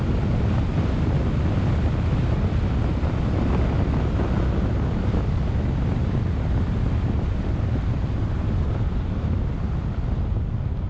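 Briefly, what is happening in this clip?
Steady rushing wind on the microphone of a camera mounted on a moving car, mixed with road noise.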